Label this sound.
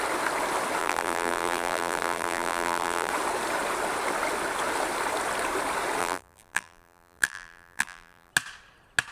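striking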